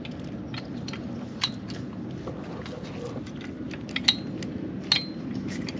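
Socket on a long extension bar clicking and clinking against the exhaust flange nut and surrounding metal while fitting the exhaust header to a Harley-Davidson Sportster's front cylinder. There are many light clicks and several sharp metallic taps that ring briefly, the loudest near the end.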